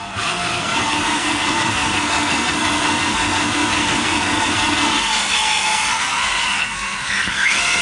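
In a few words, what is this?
cordless drill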